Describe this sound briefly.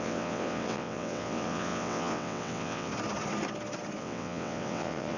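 Automatic corrugated carton folder-gluer running: a steady mechanical clatter of belts and rollers.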